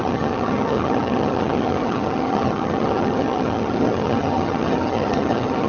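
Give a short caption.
Steady whirring machine noise and hum of kitchen equipment.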